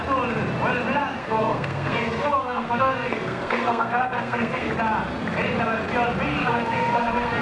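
A voice talking without pause, its words unclear, over a steady low background din.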